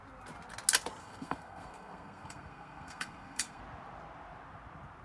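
Footsteps crunching over debris and twigs: a handful of sharp cracks and clicks, the loudest about half a second in.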